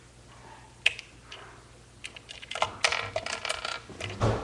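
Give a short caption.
Scattered small clicks, taps and rustles of small hard objects being handled, irregular and unhurried.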